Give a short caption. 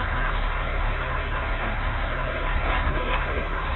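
Steady low hum with a couple of faint steady tones above it and a few faint ticks.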